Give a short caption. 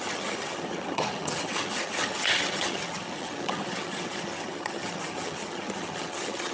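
Hands rolling a piece of bread dough into a log on a silicone baking mat: faint, repeated soft rubbing strokes with a few light taps.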